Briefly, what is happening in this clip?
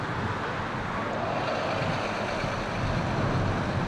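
Mercedes-Benz Citaro city bus driving past at speed.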